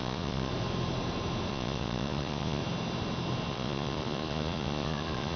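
Steady mechanical hum and hiss with a faint steady whine, like machinery such as an air-conditioning unit running.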